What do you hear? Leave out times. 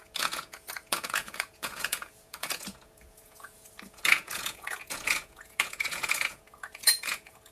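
Clear plastic food-storage containers clattering as they are set into a dishwasher's wire rack: irregular light clicks and knocks, with a few louder clusters of knocks.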